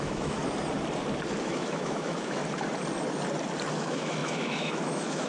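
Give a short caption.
Small Mediterranean waves washing and lapping against shoreline rocks, an even steady wash of water noise.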